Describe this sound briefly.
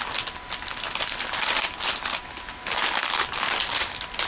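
A sweet packet crinkling as it is handled: a dense, irregular run of crackles.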